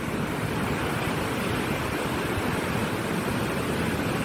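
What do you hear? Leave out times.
Ocean surf breaking and washing up a sandy beach: a steady rushing noise.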